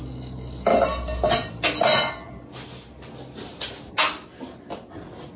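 Glaze-fired ceramic bowls clinking and knocking as they are lifted out of the kiln and handled: a run of sharp clinks, the loudest about two seconds in with a brief ring, then a few lighter taps.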